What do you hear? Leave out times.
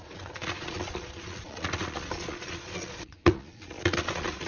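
Soft dyed gym chalk blocks crushed and crumbled by hand into powder: irregular crunching and crackling with frequent sharp snaps, in bursts separated by brief pauses.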